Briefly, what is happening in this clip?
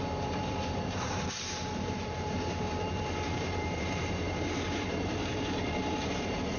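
Freight train with an EMD diesel locomotive approaching and growing steadily louder.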